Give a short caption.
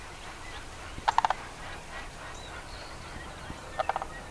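Sandhill cranes calling.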